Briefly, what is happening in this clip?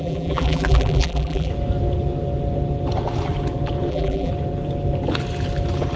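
An electric trolling motor's steady whine, two tones.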